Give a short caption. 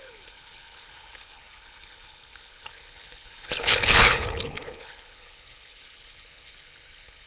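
Small waterfall cascading over rock close to the microphone: a steady rush of falling water.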